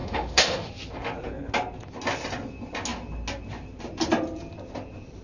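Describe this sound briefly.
Metal clanks, knocks and scrapes from handling the raised hood and panels of an opened reflow oven.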